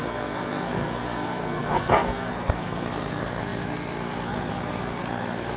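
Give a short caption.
Steady hum of a large hall's room tone through an open public-address microphone, between speeches.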